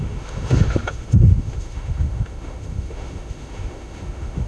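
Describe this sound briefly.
Wind buffeting the microphone, mixed with footsteps in wet mud and marsh grass.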